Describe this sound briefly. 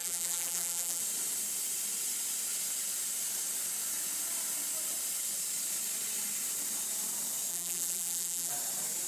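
HT-1325 CO2 laser cutting machine cutting sheet metal.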